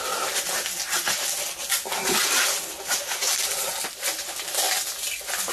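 Packing wrap rustling and crinkling in irregular little crackles as a well-packed object is unwrapped by hand.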